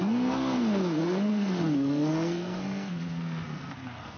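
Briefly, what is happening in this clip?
A lightweight open-wheeled Seven-style sports car's engine revving hard up and down, over and over, as it is driven through a tight cone slalom. Its pitch climbs and falls with each burst of throttle and lift between the gates.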